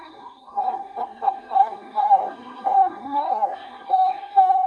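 Female zebra dove (perkutut bangkok) calling a male: a run of about nine clear cooing notes starting about a second in, short and quick at first, then longer and more spaced out, each dipping slightly in pitch at its end.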